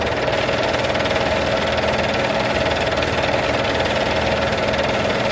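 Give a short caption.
Film projector running at a steady speed: an even mechanical whir with a constant hum.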